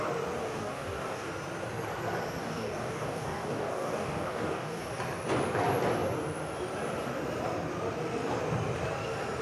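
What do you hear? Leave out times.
Several electric 1:10 radio-controlled touring cars racing round a hall track, their motors giving high whines that rise and fall as they accelerate and brake.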